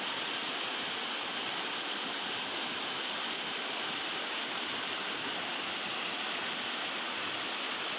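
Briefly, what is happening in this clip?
Mountain stream pouring over boulders in a small cascade: a steady, loud rush of white water close by.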